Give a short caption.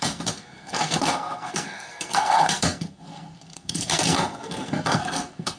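29 mm Tech Deck fingerboard being ridden on a countertop and over a plastic sign obstacle: irregular sharp clacks of the board and trucks hitting the surface, with short scrapes of the metal trucks grinding along the obstacle's edge.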